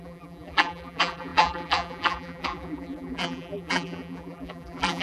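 Waterbird calling: a run of about six short harsh calls, roughly three a second, then a few more spaced further apart.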